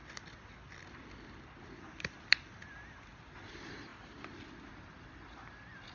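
A carving knife slicing into a wooden spoon bowl: a few short, crisp snicks of the blade cutting through wood, the two loudest close together about two and a half seconds in.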